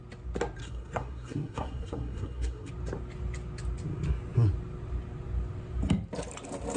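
Hands mixing chopped vegetables in a ceramic bowl on a wooden cutting board: scattered light clicks and knocks as the bowl and fingers tap against it, with one sharper knock about six seconds in.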